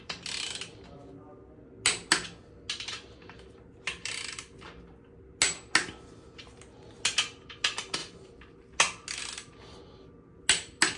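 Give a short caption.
Ratcheting torque wrench worked in short back-and-forth strokes, its pawl clicking, with a sharp single click standing out now and then. The bolts are the crankshaft main bearing cap bolts of a 4.4 V8 diesel engine block, being drawn down in sequence to the first tightening stage of 60 Nm.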